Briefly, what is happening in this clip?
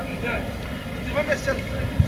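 Steady low rumble of distant motorway traffic, with faint far-off voices now and then.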